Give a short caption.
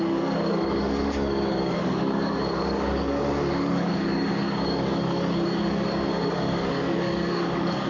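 Sanitaire SC679 upright vacuum cleaner running steadily while being pushed over carpet: a constant rush of air with a steady high motor whine.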